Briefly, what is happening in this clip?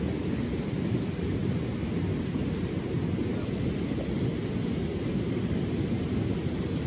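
Steady rush of stream water churning and flowing past, an even noise with most of its weight low down.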